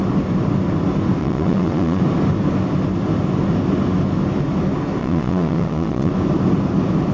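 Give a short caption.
Steady drone of road and engine noise inside a moving car's cabin, with a low hum and no distinct horn or rail clatter standing out.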